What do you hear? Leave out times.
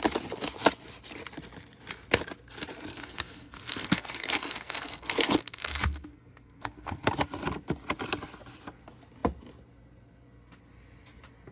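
Plastic wrapping and card-pack wrappers being torn and crinkled as a cardboard trading-card box is opened and its packs handled. The crackling is dense.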